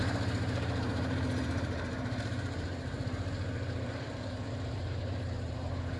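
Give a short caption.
Three Tasrail diesel-electric freight locomotives working under power as they haul a loaded log train past.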